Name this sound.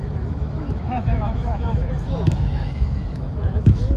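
soccer ball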